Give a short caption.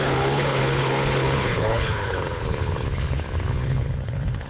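BCH 400T petrol brush cutter running at high revs while its line head trims grass. The engine note dips and recovers several times.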